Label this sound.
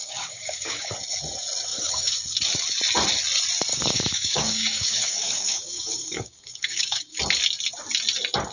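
hose spray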